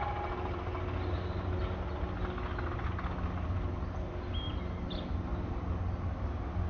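Diesel locomotive engine idling: a steady low throb with a constant hum above it.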